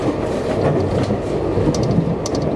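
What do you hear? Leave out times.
Seibu Railway electric commuter train running along the track: a steady rumble of wheels and motors, with frequent clicks of the wheels passing over rail joints.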